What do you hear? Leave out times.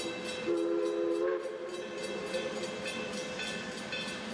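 Steam locomotive whistle sounding a chord in several blasts: a short one.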